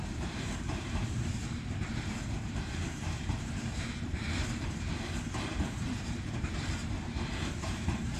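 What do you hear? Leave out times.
Freight train rolling past, a steady rumble of wagons with the rapid clickety-clack of wheels over rail joints.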